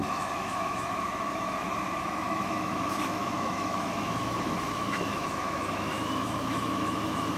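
A 2010 Jeep Wrangler Unlimited Rubicon's 3.8-litre V6 running at low revs as it crawls over rocks, with one sharp knock about a quarter second in. A steady high-pitched drone sits over the engine sound.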